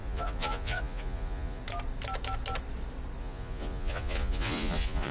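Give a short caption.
Touch-tone desk telephone being dialed.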